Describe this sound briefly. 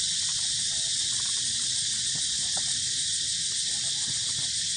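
Steady, high-pitched drone of a dense insect chorus, unchanging throughout.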